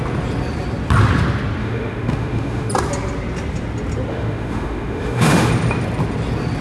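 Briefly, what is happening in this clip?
Basketball shooting drill with a ball-return rebounding machine: the ball hits the rim and net and the machine fires it back out.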